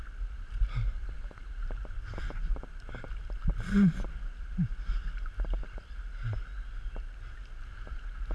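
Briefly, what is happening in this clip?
River water gurgling and lapping around a camera carried along by the current, over a steady low rumble, with scattered knocks and splashes.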